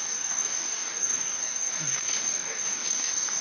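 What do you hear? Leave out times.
Insects in dense forest undergrowth giving a steady, unbroken high-pitched drone, with faint scattered clicks and rustles of vegetation.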